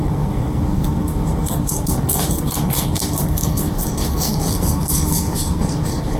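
Rabbit chewing leafy vegetables: a rapid run of faint, crisp crunches that starts about a second in and thins out near the end.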